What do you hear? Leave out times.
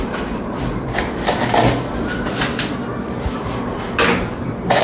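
Stiff paper cone rustling and crinkling as it is held, painted and turned in the hands.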